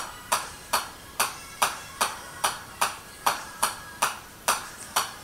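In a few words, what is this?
golf ball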